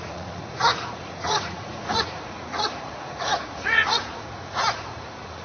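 A series of about eight short, harsh animal calls, one every half second or so, starting about half a second in and stopping about a second before the end.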